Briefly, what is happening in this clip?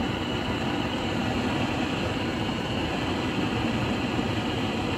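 Propane blowtorch flame burning with a steady rushing hiss while heating a steel joint for silver soldering.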